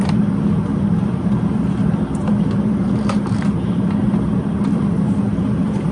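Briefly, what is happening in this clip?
A steady low machine hum with scattered light clicks and knocks.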